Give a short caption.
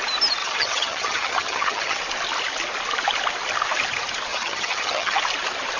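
Brook water running and babbling steadily.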